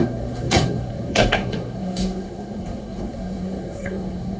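Near-quiet kitchen with a faint steady hum and a few light knocks of kitchenware, such as a spatula or plate being set down, about a second and one and a half seconds in.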